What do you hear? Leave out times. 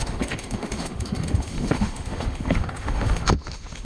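Mountain bike descending a rocky trail: tyres crunching over loose stones.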